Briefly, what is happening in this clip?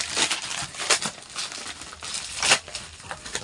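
Plastic packaging crinkling and rustling in irregular crackles as a black bubble-wrap mailer is handled and pulled open by hand.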